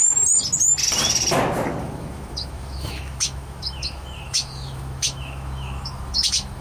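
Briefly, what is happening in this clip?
Small aviary finches and parrots calling: many short, high chirps and tweets scattered throughout.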